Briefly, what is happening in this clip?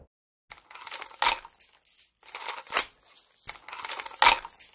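A sheet of paper rustling and crinkling in someone's hands, in short irregular crackles.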